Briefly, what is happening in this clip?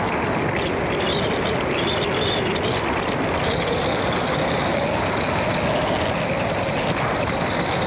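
A car driving along a road: steady tyre and engine noise, with the engine note rising slowly.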